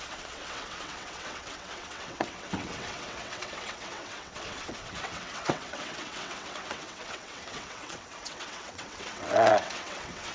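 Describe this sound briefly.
Steady background hiss with several sharp knocks from a handheld phone camera being moved about.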